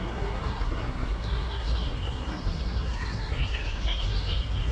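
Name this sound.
bird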